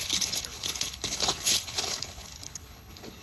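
Scattered clicks, knocks and crackles from handling the wooden parts of a beehive as a heavy hive box is lifted and moved. The sharpest knock comes about a second in.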